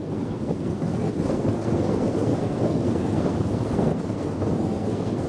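Steady rush of wind buffeting the microphone, mixed with the hiss of iceboat runners sliding over the ice, aboard an iceboat sailing at speed.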